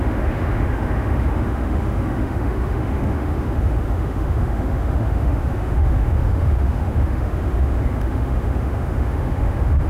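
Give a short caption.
Wind buffeting the microphone in a steady low rumble, over a faint steady whine from a Boeing 737 airliner being pushed back by a tug.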